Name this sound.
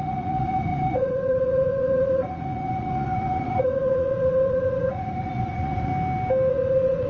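level crossing alarm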